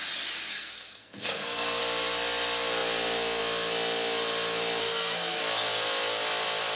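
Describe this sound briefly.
Electric drill boring holes into a ceramic-tiled wall for the mounting bolts, its motor running steadily under load.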